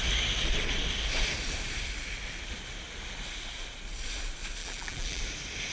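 Steady wind rumble on the microphone over the hiss of a kiteboard planing through choppy water.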